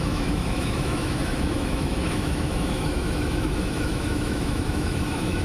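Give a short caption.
A large wok of rice-vermicelli-stuffed tofu deep-frying in bubbling oil, a steady sizzle over a constant low rumble.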